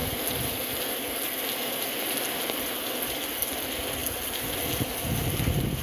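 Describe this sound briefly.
Steady rain falling.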